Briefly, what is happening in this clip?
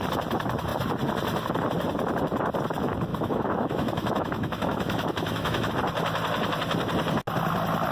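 Bell UH-1 Huey helicopter running close by, its two-blade main rotor beating rapidly and steadily as it hovers low, settles on the grass and lifts off again.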